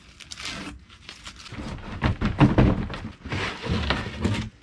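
Weathered plywood handcart on wooden wheels being shoved and rolled on pavement: a run of wooden thunks, knocks and rattles that starts about two seconds in, after a few faint clicks.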